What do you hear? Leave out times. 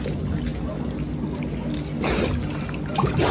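Water sloshing and splashing around a camera held at or under the water surface, over a steady low hum.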